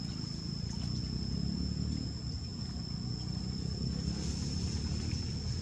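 Steady low rumbling noise, with a constant thin high-pitched whine above it and a few faint ticks.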